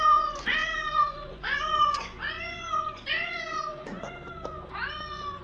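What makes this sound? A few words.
cat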